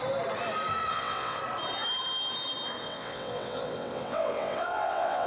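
Echoing sports-hall din: boys' voices calling out, a volleyball bouncing on the hardwood floor, and two held high tones, the second about one and a half seconds in.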